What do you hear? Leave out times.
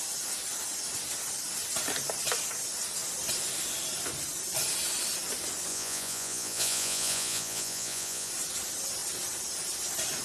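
Automatic linear oil filling and capping machine running, with a steady hiss throughout and scattered sharp clicks and knocks from its moving parts.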